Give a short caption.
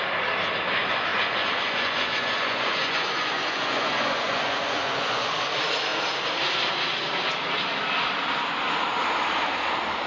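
Airbus A320-family jet airliner on final approach with landing gear down.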